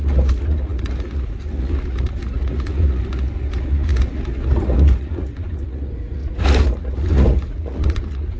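Low road rumble of a car driving over a broken, potholed road, heard from inside. The suspension thuds over bumps several times, most strongly about halfway through and twice near the end.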